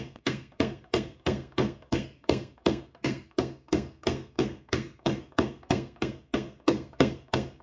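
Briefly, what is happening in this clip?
Paintless dent repair tap-down.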